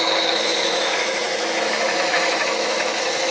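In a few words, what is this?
power saw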